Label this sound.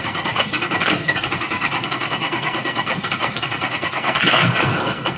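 diesel engine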